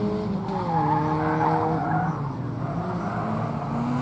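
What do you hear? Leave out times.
A race car's engine driven hard round a short circuit stage, its revs climbing again and again and dropping sharply at lifts and gear changes.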